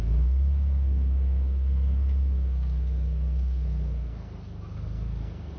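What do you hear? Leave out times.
Steady low rumble of a car on the move.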